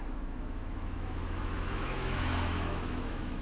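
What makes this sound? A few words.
background rumble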